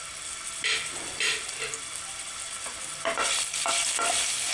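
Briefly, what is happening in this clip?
Minced garlic frying in hot oil in a non-stick karahi.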